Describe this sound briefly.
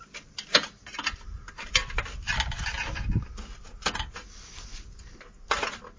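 Screwdriver scraping and prying at the sheet-metal top cover of a 1965 Rover Ranger ride-on mower's engine as the cover is worked loose. The sound is irregular metallic rubbing and clicking.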